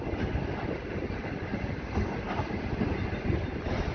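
Freight train hopper wagons rolling past close by: a steady low rumble of wheels on rail, with irregular clunks and clacks as the wheels cross the rail joints.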